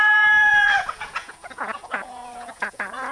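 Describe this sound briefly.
Desi chickens calling in a flock.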